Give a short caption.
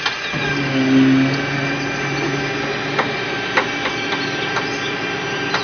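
Yigong remote-control toy excavator driving on its plastic tracks over dirt.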